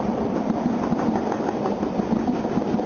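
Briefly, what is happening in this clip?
Double-deck electric multiple unit passing close by at speed: a steady rumble of wheels on rail with some clickety-clack over the rail joints.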